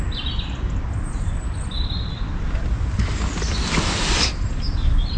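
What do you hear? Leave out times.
Small birds chirping and singing on and off over a low background rumble.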